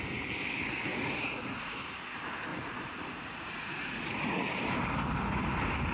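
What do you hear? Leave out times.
Train rolling past with its wheels squealing on the rails.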